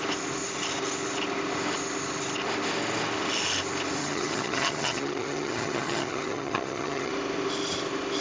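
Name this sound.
wood lathe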